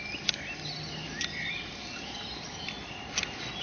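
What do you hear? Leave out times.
Small songbirds chirping in short, quick phrases over a low outdoor hiss, with several sharp ticks scattered through.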